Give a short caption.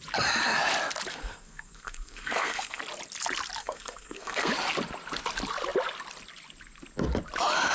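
A hooked largemouth bass splashing and thrashing at the water's surface beside a kayak, in several loud bursts, with scattered sharp clicks and knocks between them.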